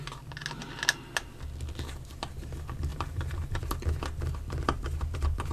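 Hand screwdriver turning a small screw out of a plastic LED-driver case, with many light, irregular clicks and ticks from the tool and the case being handled. A low steady hum runs underneath.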